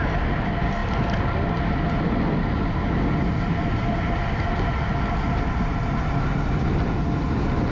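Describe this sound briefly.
Wind rushing steadily over the microphone of a camera mounted on a road bike moving at racing speed.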